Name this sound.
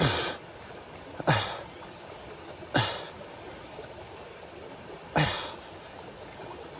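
breathing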